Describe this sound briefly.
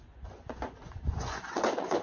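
Irregular knocks, clatter and scraping as plastic shelving parts and other stored items are handled and set down, with louder bouts of clatter a few times.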